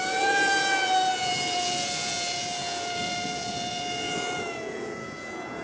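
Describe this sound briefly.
Brushless 2212 2200 kV electric motor spinning a 6x4 propeller on a foam RC F-117 in flight: a steady high whine that drifts slightly in pitch with throttle.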